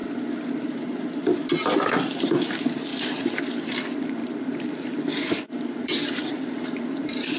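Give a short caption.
A utensil stirring and scraping fettuccine through a creamy egg sauce in a frying pan, with irregular knocks and clinks against the pan.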